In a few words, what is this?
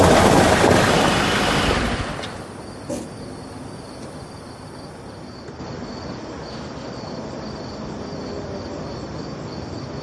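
doorbell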